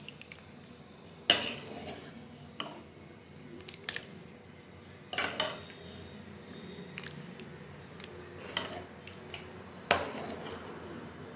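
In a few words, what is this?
spoon and pot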